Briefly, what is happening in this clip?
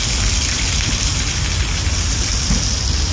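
Steady splashing of a small waterfall pouring from a rock grotto into an artificial pond, with a low rumble underneath.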